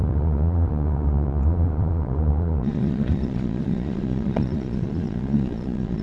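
Steady road and engine noise inside a moving car on snow-covered roads, a low rumble. About three seconds in it changes abruptly to a different, higher hum, where one drive clip is cut to another.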